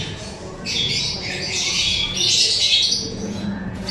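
Lovebirds squawking and chattering in a busy, irregular burst that starts about a second in and dies away near the end.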